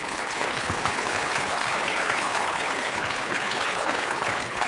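A large audience of schoolchildren applauding, the clapping starting all at once and holding steady.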